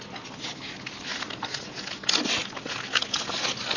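Eating sounds: crunching and chewing of fried snacks such as potato chips and fries, with a paper food wrapper crinkling. A dense run of crackles, busier in the second half.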